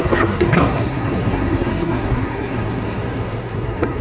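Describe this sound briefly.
Onion and spice masala frying in a nonstick pan with a steady hiss and rumble, a spatula knocking against the pan a few times.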